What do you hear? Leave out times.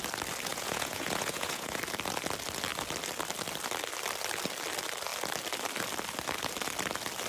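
Rain pattering on a tarp.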